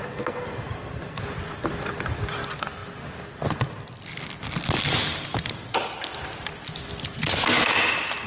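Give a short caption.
Irregular knocks, clicks and crackling.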